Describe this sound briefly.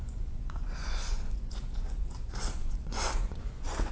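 Close-miked chewing and mouth sounds of someone eating soft chicken pad thai rice noodles, full of small wet clicks.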